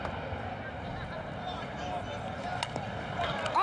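Steady stadium crowd background, broken about three seconds in by a single sharp crack of a bat hitting a softball.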